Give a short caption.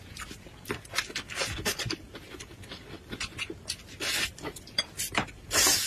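Close-up eating sounds: chewing and lip-smacking, with many short sharp clicks and taps from chopsticks against plates and dishes as a thin pancake is filled and handled.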